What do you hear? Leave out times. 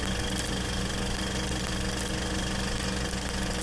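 Old film projector running with a steady hum and scattered crackling clicks.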